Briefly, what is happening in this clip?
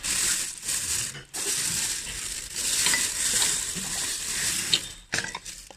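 Hands rummaging through a plastic crate of mixed household goods: things rustling and shifting, with dishes and cutlery clinking and knocking together, in two long spells.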